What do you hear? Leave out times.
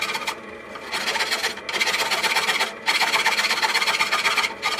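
A hand rasp worked back and forth along the rough live edge of a zelkova slab: a fast, even scraping of steel teeth on wood.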